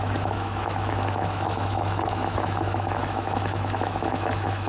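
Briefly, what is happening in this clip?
Thick, sugary tamarind and dried-plum chutney boiling in a saucepan, with a dense, irregular popping of bubbles as it is reduced until thick.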